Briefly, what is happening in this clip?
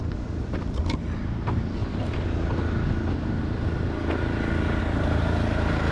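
Highway traffic passing close by.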